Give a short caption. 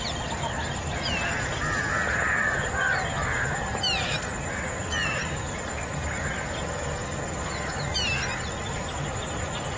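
Wild birds calling in the forest: many short chirps, whistles and caw-like calls overlap over a steady high-pitched hum.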